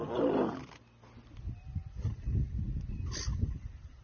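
Lionesses growling at a porcupine: a loud, rough snarl through the first second, then low rumbling growls. A short hiss comes near the end.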